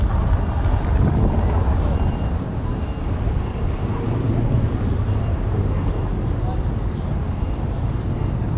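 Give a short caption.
Outdoor street ambience: a steady low rumble with faint, indistinct voices of people nearby.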